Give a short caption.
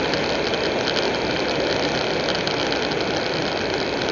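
Buell 1125R motorcycle's liquid-cooled V-twin engine running steadily at cruising speed, mixed with wind and road noise.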